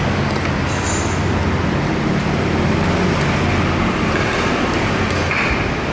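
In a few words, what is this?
traffic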